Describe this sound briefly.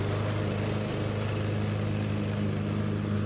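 Walk-behind gas push lawn mower running steadily while cutting grass.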